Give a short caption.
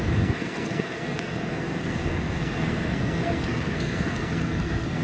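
Heavy earthmoving machinery's diesel engine running steadily.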